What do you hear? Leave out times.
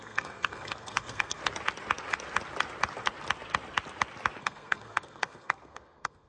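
Audience applause.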